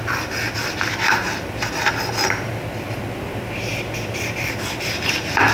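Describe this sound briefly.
Kitchen knife slicing through a tomato onto a wooden cutting board.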